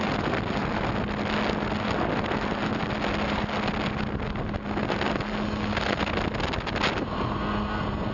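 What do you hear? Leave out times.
The Kawasaki 750SS two-stroke jet ski engine of a homemade aluminum jet boat running at a steady speed, with one even engine note. The rush of water around the hull is heard along with it.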